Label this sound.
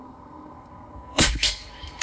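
rifle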